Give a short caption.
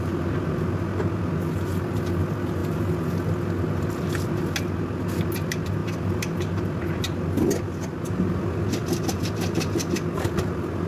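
A steady low mechanical hum, with frequent light metallic clinks of a ladle and lid against a stainless steel stockpot.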